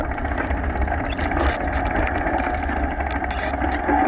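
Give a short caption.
Wind buffeting the microphone of a camera on a moving mountain bike, mixed with tyre noise on the path.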